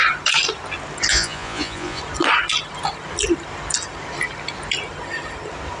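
Close-miked eating sounds: wet mouth smacks and chewing of spicy papaya salad and boiled freshwater snails, heard as a string of short sharp clicks and smacks, the loudest about two seconds in.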